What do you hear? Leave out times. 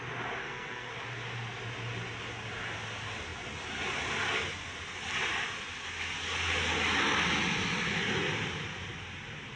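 ANA Bombardier Dash 8-400 turboprop rolling down the runway, its propellers droning with a low hum.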